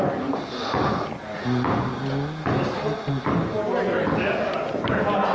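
Indistinct talk of players and onlookers echoing in a gymnasium, with a basketball's sharp thuds on the floor every second or so.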